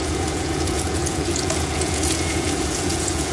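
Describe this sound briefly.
Breaded fish fillet pieces frying in hot oil in a pan: a steady sizzle with scattered pops and crackles, over a steady low hum.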